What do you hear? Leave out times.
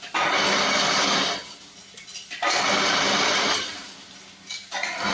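Chain-link fence mesh weaving machine running in cycles.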